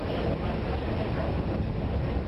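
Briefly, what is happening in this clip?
Elevated subway train running across a steel bridge, heard from inside the car: a loud, steady rumble of the wheels on the track.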